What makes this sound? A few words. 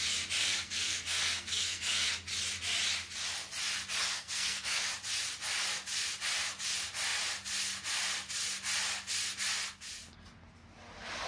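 broom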